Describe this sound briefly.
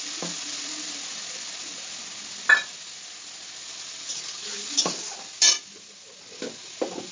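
Ground spice paste (ginger, cumin, chilli and tomato) sizzling loudly as it goes into hot oil with fried potatoes in a kadai.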